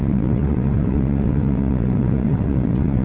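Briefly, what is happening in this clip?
Boeing 737-900 cabin noise on approach, heard from a window seat by the wing: a steady low roar of the engines and rushing air past the extended flaps.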